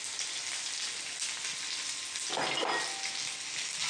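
Sliced okra sizzling and crackling in hot oil in a nonstick frying pan, with a wooden spatula stirring it and scraping the pan, loudest a little past halfway.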